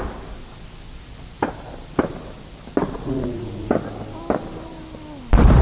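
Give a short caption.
Several sharp pops.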